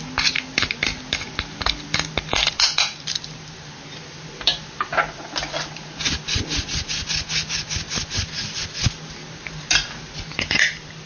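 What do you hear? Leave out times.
Makeup being handled and crushed in a glass dish: irregular clicks and taps of plastic compacts and lipstick cases, with a metal spatula scraping and breaking up pressed eyeshadow powder against the glass.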